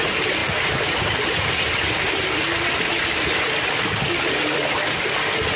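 Water trickling and running steadily in a canal lock chamber.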